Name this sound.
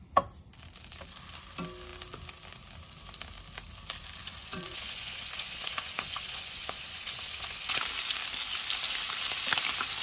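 frying chicken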